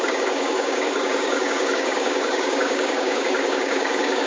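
A steady mechanical drone with no breaks, like an engine idling.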